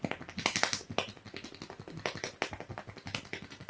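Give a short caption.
Rapid hand patting and tapping on a man's ear and cheek during an ASMR ear massage.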